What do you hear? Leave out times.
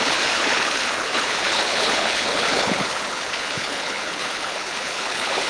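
Small sea waves breaking and washing up a sandy beach: a steady surf wash.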